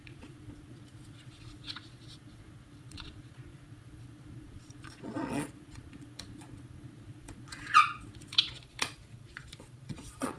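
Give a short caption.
Origami paper being folded and creased by hand on a tabletop: scattered soft crinkles and taps.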